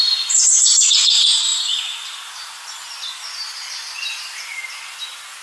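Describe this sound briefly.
Songbirds singing in separate phrases of quick high chirps and rapid trills with pauses between.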